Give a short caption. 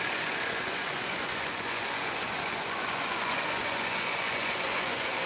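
Milwaukee Sawzall reciprocating saw cutting through a copper espresso-machine heat-exchange boiler.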